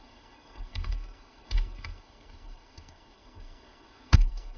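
Scattered clicks and taps from computer mouse and keyboard use, with one sharp click about four seconds in.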